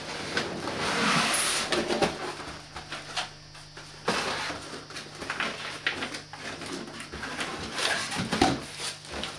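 Cardboard packing and plastic wrapping rustling, scraping and knocking as a wrapped computer is pulled out of its carton, in uneven bursts of handling noise.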